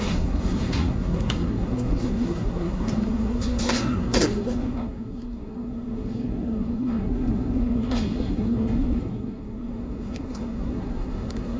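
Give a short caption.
Steady hum of restaurant kitchen machinery.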